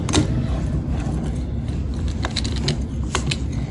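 Screwdriver turning the screw into the shaft coupler of an Echo PAS-280 split-shaft trimmer by hand, with a few small metallic clicks scattered through, several of them near the end, as the screw is worked into the hole in the new shaft.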